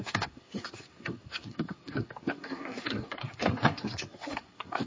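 Hard plastic dash trim panel of a 1997–2002 Camaro being worked around the steering wheel by hand: a string of irregular clicks, taps and scrapes of plastic rubbing on plastic.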